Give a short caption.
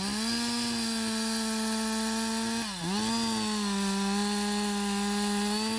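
Petrol chainsaw running at full throttle while cutting into a large tree trunk.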